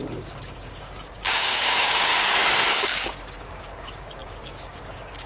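Compressed air hissing in one steady burst of about a second and a half from a pneumatic air line, starting about one and a half seconds in and cutting off sharply.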